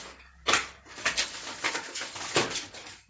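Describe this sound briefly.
Scattered clicks, knocks and rustles of objects being handled and moved off-camera while someone searches for a product.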